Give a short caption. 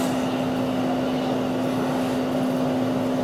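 Hanshin 1000 series electric train running slowly into an underground terminus as it brakes towards the buffer stop, heard from behind the cab.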